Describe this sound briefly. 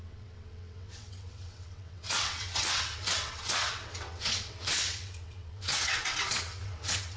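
Airsoft electric rifle firing strings of BBs at aluminium drink cans.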